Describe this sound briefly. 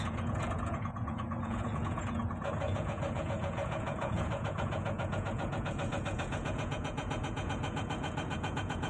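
Excavator-mounted hydraulic breaker hammering rock with rapid, even blows over the excavator's engine running.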